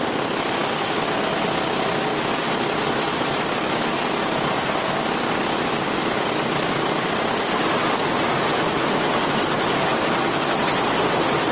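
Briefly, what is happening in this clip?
Multi-head computerized embroidery machine running, its needle heads stitching continuously with a steady, dense mechanical clatter.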